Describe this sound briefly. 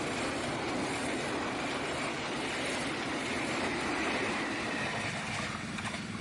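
Passenger train coaches rolling past close by, their wheels rumbling on the rails with a high ringing from the wheels.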